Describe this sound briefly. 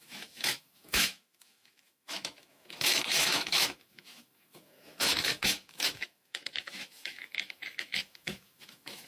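Plastic LEGO plates being handled on a baseplate: clusters of clicking, tapping and scraping, with short pauses between them.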